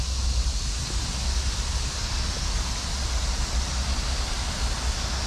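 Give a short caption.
Steady outdoor rushing noise.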